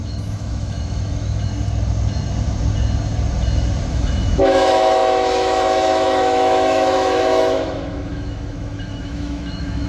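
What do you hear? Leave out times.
Norfolk Southern diesel freight locomotive's air horn sounding a short blast.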